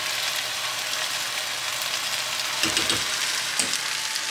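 Fresh spinach sizzling in a hot skillet as it wilts and cooks down, a steady hiss, with a brief clatter about three seconds in.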